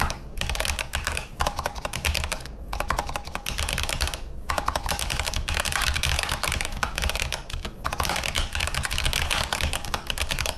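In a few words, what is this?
computer keyboard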